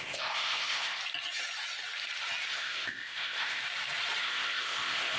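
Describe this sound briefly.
A small metal spoon clinks against steel spice tins.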